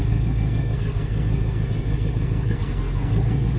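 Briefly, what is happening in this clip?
Off-road buggy's engine idling steadily, running the hydraulic power-steering pump that drives the rear-steer rams while they are cycled.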